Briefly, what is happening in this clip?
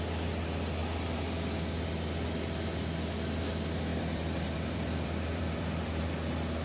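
A propeller aircraft's engine and propeller running steadily: a loud, deep, even drone with several steady higher tones stacked above it.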